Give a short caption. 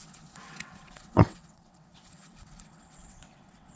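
Close sounds of a mini pig moving around, picked up by a GoPro strapped to its back: low rustling and shuffling.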